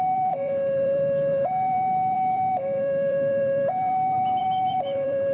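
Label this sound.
crossing alarm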